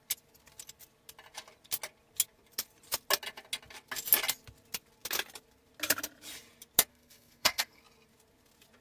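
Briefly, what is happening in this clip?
Scattered light clicks, knocks and metallic clattering of tools and parts being handled and set down on a concrete floor.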